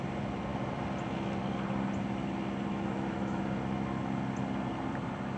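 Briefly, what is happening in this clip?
Diesel engine of a skid-steer loader running steadily.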